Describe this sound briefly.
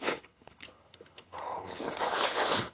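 Close-miked eating sounds: chewing and crunching of spicy black-bean instant noodles with green onion kimchi, wet clicks throughout.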